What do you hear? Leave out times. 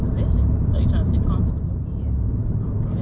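Road and engine noise inside a moving car's cabin: a steady low rumble, with an engine hum that shifts pitch a few times.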